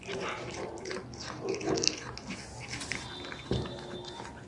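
A cat chewing a hand-fed mouthful of meat: faint, irregular small clicks and smacks of its jaws.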